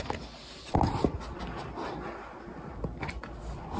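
Soft rustling and handling noise close to the phone as a dog moves about beside it, with one sharp knock about a second in and a smaller one just after.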